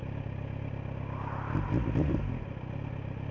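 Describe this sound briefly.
Kawasaki Z900's inline-four engine idling steadily through a LeoVince LV10 Carbon slip-on exhaust.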